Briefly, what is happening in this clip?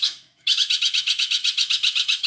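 Long-tailed shrike (cendet) chattering: rapid, evenly spaced harsh notes in bursts. A few short bursts come first.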